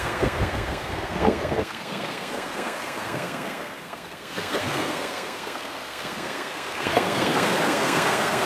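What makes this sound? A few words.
ocean surf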